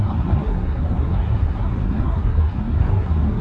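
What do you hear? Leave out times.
Cab noise of an NS VIRM double-deck electric train running along the line.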